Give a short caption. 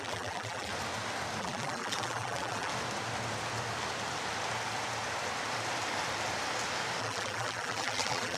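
Model Class 43 HST train running on the layout's track: a steady whirring rush of wheels on rail and motor.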